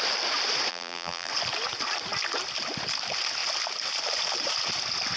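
Bare feet splashing in shallow sea water, a quick run of splashes about one and a half to four and a half seconds in, over a steady wash of water.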